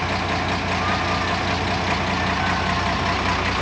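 Mercedes-Benz 1721 bus's turbo-diesel engine idling steadily. Its KKK K27 turbocharger has a 'pente' cut into the turbine to make it whistle.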